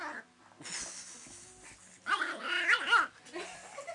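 A Border Terrier puppy and a Miniature Schnauzer play-fighting. About two seconds in comes a loud run of high, yappy barks lasting about a second.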